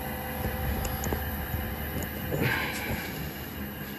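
Anatol Solutions Mini conveyor dryer running just after being switched on: a steady machine hum from its fan and belt drive, with a brief hiss about two and a half seconds in.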